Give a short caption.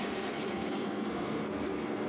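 Foam contour cutting machine running: a steady mechanical drone with several constant hum tones and irregular faint hissing swishes.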